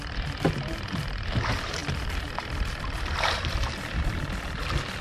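Steady sea and wind noise aboard a small wooden outrigger fishing boat, a continuous low rumble with a few brief knocks and splashes, the clearest about three and a half seconds in.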